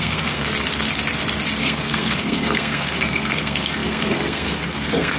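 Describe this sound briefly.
Breaded chicken pieces frying in hot oil in a wok: a steady sizzle with many small crackles and pops from the bubbling oil.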